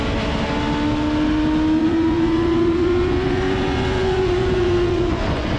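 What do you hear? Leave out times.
Suzuki sport bike's engine heard onboard at track speed, its pitch climbing under throttle and sweeping down under braking into corners several times, over a constant rush of wind.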